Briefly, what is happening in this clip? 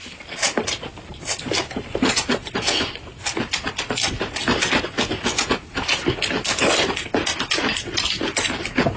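Close-up mouth sounds of noodles being eaten: wet chewing and smacking throughout, with several long, loud slurps as mouthfuls of noodles are sucked in.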